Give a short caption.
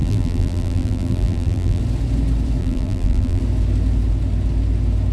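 Steady engine and road noise heard inside a Toyota Kijang cruising on a rain-soaked highway, with its tyres on the wet road and heavy rain on the car.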